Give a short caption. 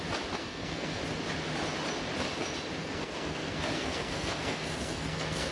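Passenger train running on jointed track, its carriage wheels clacking over the rail joints.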